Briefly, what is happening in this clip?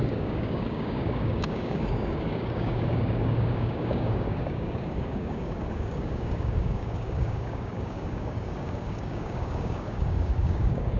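Fast river current rushing past a shallow, rippled bank, with wind buffeting the microphone.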